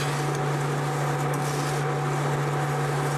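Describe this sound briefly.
A wooden spatula and a slotted metal spoon stirring and scraping dry fried poha flakes, nuts and curry leaves around a steel pan, with scattered light scrapes and taps. Under it runs a steady low hum.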